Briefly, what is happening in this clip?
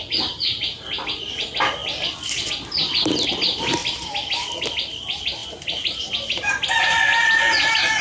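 Small birds chirping in fast runs of quick, high, repeated notes.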